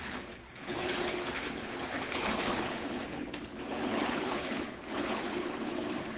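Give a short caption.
Toy train running around a plastic track.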